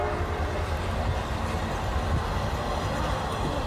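CSX passenger cars rolling past on the rails: a steady low rumble, with two brief knocks about a second apart near the middle.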